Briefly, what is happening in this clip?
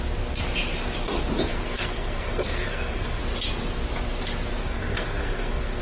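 Scattered light clicks and knocks of metal parts: the Stihl backpack blower's engine block being handled and fitted together with a small hand tool, about eight separate taps.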